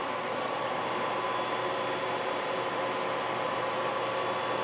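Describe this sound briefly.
BEcom BE-SRB-250 spiral mixer running, its motors and belt drives giving a steady whine with a few held tones.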